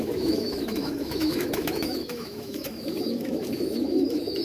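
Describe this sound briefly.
Many domestic pigeons cooing together, a continuous, overlapping low murmur.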